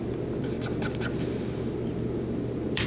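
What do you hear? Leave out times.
Alcohol markers being uncapped, capped and swatched on paper: scattered sharp clicks, a few in quick pairs, with light scratching of the tips, over a faint steady room hum.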